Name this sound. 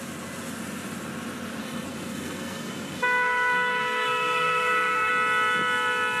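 boat horn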